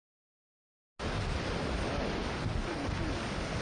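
Dead silence for about the first second, then a steady rush of wind and sea water around a sailing yacht under way, with wind on the microphone.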